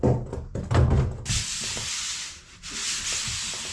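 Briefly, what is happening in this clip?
Handling work at a wooden cabin bulkhead while switches are taken off and wiring is pulled out: a string of short knocks and clatters on wood.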